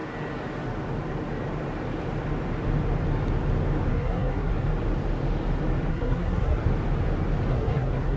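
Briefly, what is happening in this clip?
A steady low rumble that grows louder.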